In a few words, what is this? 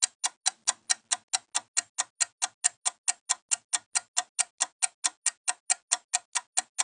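ticking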